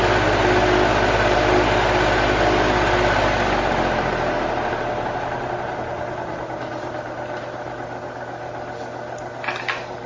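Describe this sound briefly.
Arge Twister 60 cm oscillating wall fan running at top speed: a steady motor hum with the rush of air from the blades.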